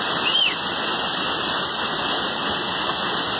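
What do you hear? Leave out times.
Steady rushing of a waterfall and mountain stream over boulders.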